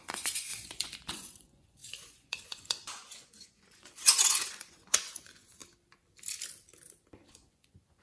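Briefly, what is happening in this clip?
Hands handling small plastic containers.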